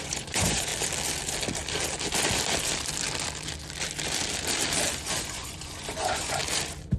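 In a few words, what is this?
plastic bag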